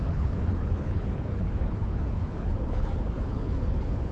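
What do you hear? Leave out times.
City street traffic: a steady low rumble of cars passing through an intersection.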